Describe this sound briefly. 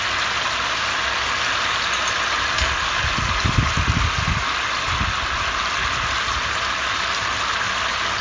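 Pork shoulder steaks frying in a pan of butter and olive oil, a steady sizzle as the juices they released boil off.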